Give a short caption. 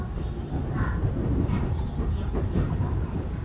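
Steady running rumble of a Taiwan Railway EMU900 electric multiple unit, heard from inside the passenger car while the train is moving.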